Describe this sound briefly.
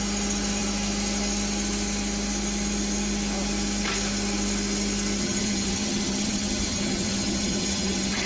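Corn cob grinder machine running steadily with a constant hum while dry corn cobs are fed into its hopper, with a few short sharp knocks along the way.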